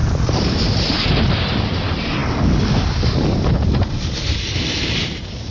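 Wind buffeting the microphone of a snowboarder's camera at speed, with the hiss and scrape of a snowboard riding over packed snow. It eases a little in the last second or two as the rider slows.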